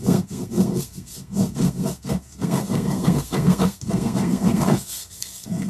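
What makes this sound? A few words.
pen on paper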